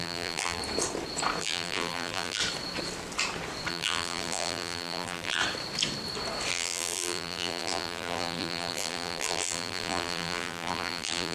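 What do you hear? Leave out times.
Chewing and biting of pork and rice: irregular wet mouth smacks and sharp clicks.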